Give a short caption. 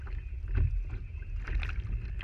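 Water rushing and slapping against the hull of a Lintel IOM radio-controlled sailing yacht as it heels through choppy water, heard from a camera on its deck, with a continuous low rumble of wind buffeting and many short splashes.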